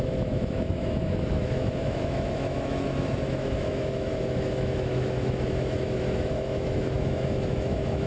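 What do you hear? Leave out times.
Mitsubishi Pajero V6 engine heard from a bonnet-mounted camera.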